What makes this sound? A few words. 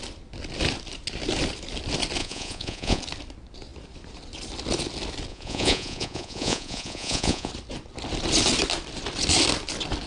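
plastic bag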